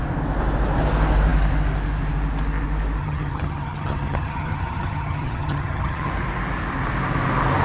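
Road traffic: a steady low engine and tyre noise that grows louder near the end as a car passes close by.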